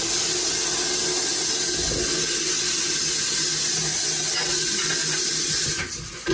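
Kitchen tap running steadily into a stainless steel sink as a vegetable is rinsed under it; the flow stops about five and a half seconds in, and a single knock follows about a second later.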